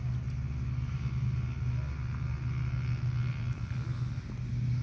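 An engine running steadily: a low, even drone.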